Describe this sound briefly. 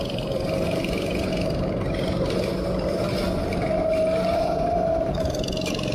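Go-kart engine running under the driver, its pitch rising and falling as it speeds up and slows through corners on a wet track, over a steady hiss.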